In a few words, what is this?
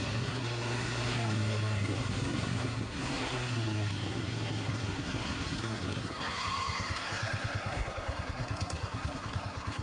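ATV engine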